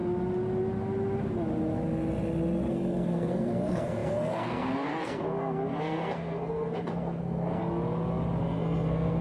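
Ferrari 599 GTB Fiorano's 6.0-litre V12 running hard under acceleration. Its note climbs in pitch several times through the middle, then holds a steady lower drone until it cuts off suddenly near the end.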